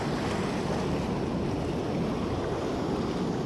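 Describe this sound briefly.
Breaking surf and foam washing up a sand beach, a steady rush of water.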